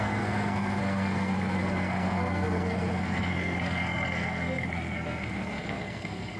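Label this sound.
car engine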